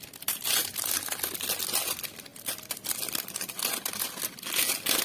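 Clear plastic wrapping crinkling and rustling in irregular bursts as an amplifier circuit board is handled and turned over.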